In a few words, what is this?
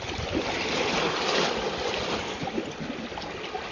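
water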